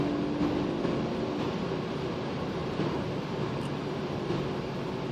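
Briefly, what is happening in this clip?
The BMW 328i's 2.8-litre M52 straight-six pulls steadily under load in fifth gear, heard from inside the cabin with road noise. The engine note climbs slowly in pitch and grows a little louder as the car accelerates.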